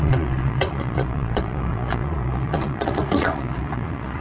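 Light clicks and taps of hands handling metal and plastic parts in a car's engine bay, with a louder clatter about three and a half seconds in, over the steady low hum of another car's engine running.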